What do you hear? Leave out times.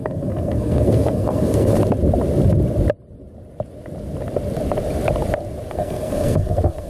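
Thunderstorm: long rolling rumbles of thunder that swell and fade, over a steady hiss of rain and wind on the microphone. The sound cuts out abruptly a few times.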